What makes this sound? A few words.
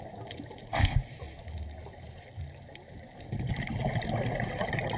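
water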